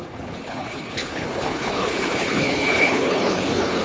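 Steady noise of a passing road vehicle, swelling gently over a few seconds, with a single sharp click about a second in.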